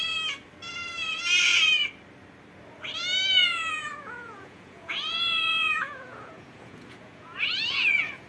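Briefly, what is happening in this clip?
Cat meowing over and over.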